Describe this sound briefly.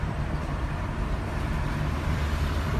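Heavy diesel truck running at freeway speed, heard from inside the cab: steady engine note and road noise.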